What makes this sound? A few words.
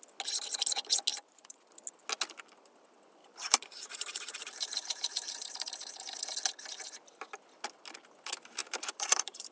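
bandsaw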